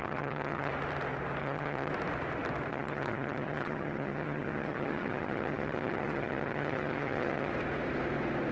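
Helicopter engine and rotors running, loud and steady, with a steady low hum under the noise.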